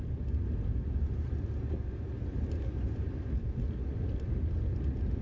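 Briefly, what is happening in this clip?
Tata Nexon driving slowly on a town street, its engine and road noise a steady low rumble inside the cabin.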